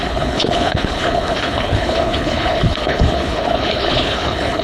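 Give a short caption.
Mountain unicycle riding over a rough trail.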